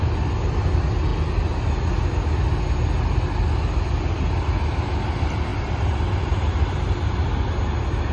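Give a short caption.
Steady low rumble of parked diesel semi trucks idling, an even drone with no breaks.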